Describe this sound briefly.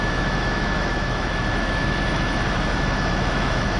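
Helicopter in flight heard from inside the cabin: a steady, loud rush of engine and rotor noise with a thin high whine held over it.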